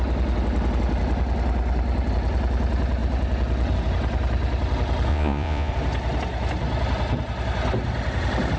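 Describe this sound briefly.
Honda NC700X's parallel-twin engine idling steadily.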